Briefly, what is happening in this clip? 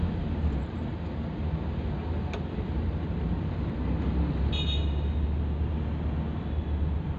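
Steady low road and engine rumble heard from inside a car driving through city traffic.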